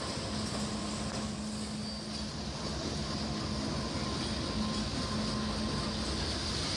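BNSF diesel freight locomotives running past at close range: a continuous rumble of the moving train with a steady low engine hum.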